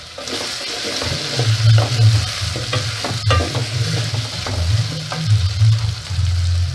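Diced potatoes, onions and grated carrots frying in oil in a stainless steel pot, sizzling. The sizzle grows louder about half a second in as the pot is stirred, with a few sharp scrapes and knocks of the spoon against the metal.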